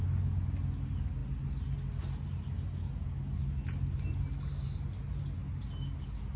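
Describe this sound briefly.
Outdoor ambience: small birds chirping with quick high trills here and there, over a steady low rumble.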